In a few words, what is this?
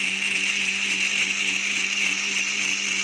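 blender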